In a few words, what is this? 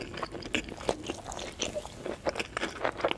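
eating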